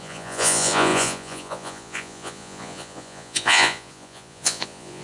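Close-up chewing and wet mouth smacks of a person eating rice by hand, with a few sharp clicks and one louder smack or bite about three and a half seconds in.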